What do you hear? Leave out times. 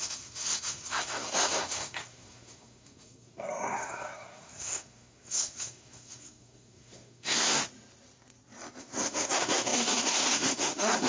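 Serrated bread knife sawing through a crusty loaf of bread in quick back-and-forth strokes, the teeth rasping on the crust.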